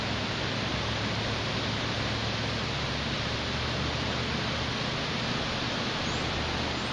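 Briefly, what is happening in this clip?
Steady rushing of a swollen, flooded river, an even roar that holds at the same level throughout.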